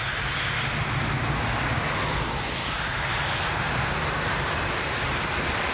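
Steady jet roar of an Airbus A380's four engines on final approach, a broad hiss over a low rumble, holding level throughout.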